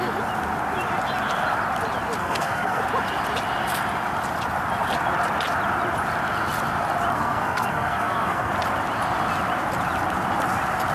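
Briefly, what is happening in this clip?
Footsteps of several people walking on a paved path, as scattered light ticks over a steady background noise.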